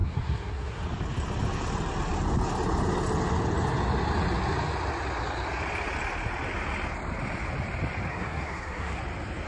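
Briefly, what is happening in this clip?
A bus driving past.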